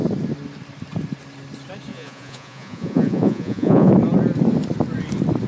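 Indistinct talking from people nearby, with no clear words. The talking drops away from about a half to two and a half seconds in, leaving a faint steady hum, and is loudest about three and a half seconds in.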